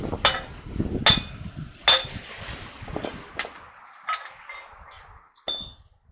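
Steel hammer striking a truck steering knuckle and its kingpin: three loud ringing metal blows a little under a second apart. Then come several lighter metallic clinks as the kingpin is worked loose and the parts are handled.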